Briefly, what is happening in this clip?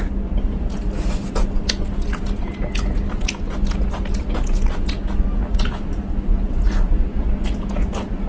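A man chewing mouthfuls of rice mixed with mashed okra (bhindi bharta), with frequent short wet mouth clicks and smacks.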